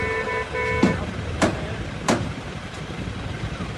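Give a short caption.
Vehicle engines running amid street noise.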